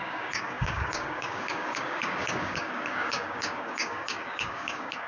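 A quick, even run of sharp clicks, about three or four a second, made by a person to catch a puppy's attention.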